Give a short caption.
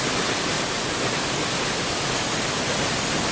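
Waterfall: water pouring in several streams down broad sloping rock slabs into a pool, a steady rush with no break.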